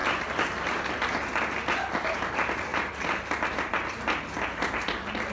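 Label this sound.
audience applause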